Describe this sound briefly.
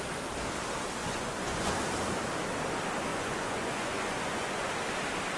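Calm sea waves breaking and washing ashore in a continuous rush of surf that swells and falls with each wave.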